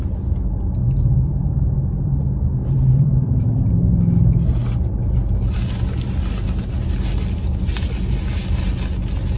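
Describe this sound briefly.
Steady low hum inside a parked car.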